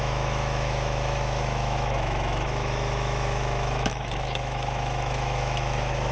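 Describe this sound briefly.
Small gas engine of a Craftsman 27-ton log splitter running steadily while its hydraulic ram pushes through a large firewood round.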